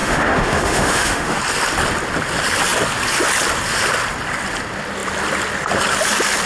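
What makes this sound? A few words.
wind and waves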